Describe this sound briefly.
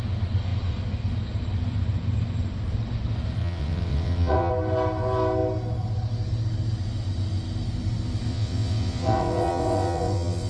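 Union Pacific diesel freight locomotives approaching, their low engine rumble growing steadily louder.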